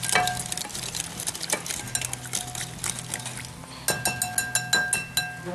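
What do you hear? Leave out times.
Wire whisk beating a thin spice batter in a cut-glass bowl, with clicks and scrapes of the wires against the glass.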